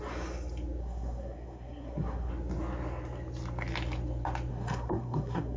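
Silicone soap mold and soap bars being handled: a few light clicks and taps, mostly in the second half, over a steady low hum.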